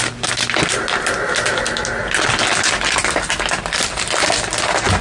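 Clear plastic wrapper of a packaged mochi rice cake crinkling as fingers work at it to get it open, a dense run of small crackles.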